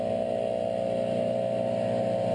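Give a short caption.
Gas backpack leaf blowers running at full throttle, a steady engine drone.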